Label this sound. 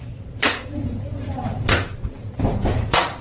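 dough slapping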